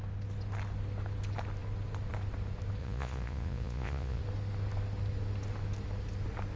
Chooz, centrale nucleaire - nuclear plant
Chooz, centrale nucléaire - nuclear plant
Chooz, France, 30 July 2011